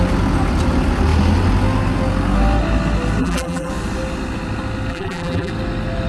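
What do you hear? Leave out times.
Diesel engines of Farmtrac tractors running hard under load as they drag a loaded trolley through soft sand.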